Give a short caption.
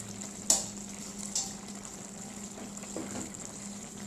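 A spoon gently stirring nearly cooked vegetables in a metal pot on the stove, with a few sharp clicks of the spoon against the pot.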